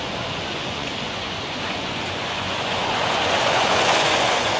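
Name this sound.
ambient noise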